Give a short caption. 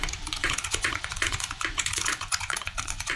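Continuous touch-typing on a TX65 mechanical keyboard with a brass plate, lubed T1 tactile switches and EnjoyPBT keycaps: a dense, steady stream of keystroke clacks.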